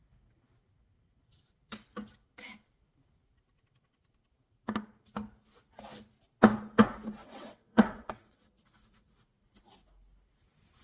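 Sharp knocks and scrapes from a small painted board being handled, moved and set down on a paper-covered tabletop. There are a few light knocks about two seconds in, then a busier run of knocks from about five to eight seconds in, the loudest near seven and eight seconds.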